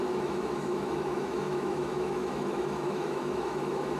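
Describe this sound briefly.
A steady low hum with a hiss under it, unchanging throughout, with no distinct knocks or movements.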